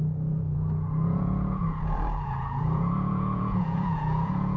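Chevrolet Camaro SS convertible drifting: its V8 engine runs hard while the rear tyres squeal in a long steady screech that starts about a second in.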